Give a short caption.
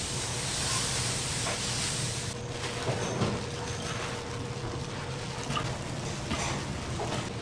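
Kitchen work: a few sharp clinks of utensils.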